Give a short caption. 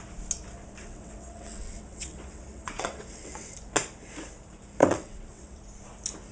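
Handling of a plastic tub on a wooden counter: a scattered series of clicks and knocks.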